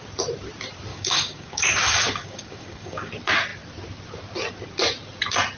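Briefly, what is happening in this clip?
Eating sounds: a scattering of short, sharp wet clicks and smacks from mouths chewing roast turkey meat, about seven in all.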